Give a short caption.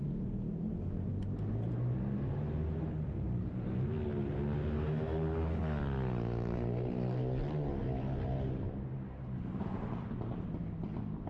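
Motor vehicle passing on the road alongside.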